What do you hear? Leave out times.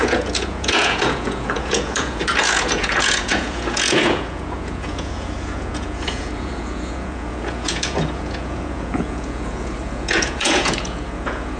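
Socket wrench on a long extension running down the upper control arm nuts on the strut tower.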